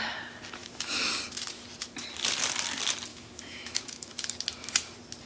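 Small plastic zip bags of diamond-painting drills crinkling and rustling in short bursts as they are handled, with scattered light clicks.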